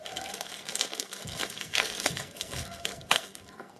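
Thin clear plastic bag crinkling and crackling in the hands as coiled cables are worked out of it, in an irregular run of sharp crackles; the sharpest comes a little after three seconds in.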